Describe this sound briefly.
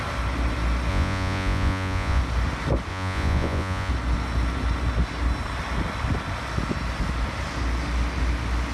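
Large tractor diesel engines running steadily at the silage clamp as a trailer tips its load of chopped grass.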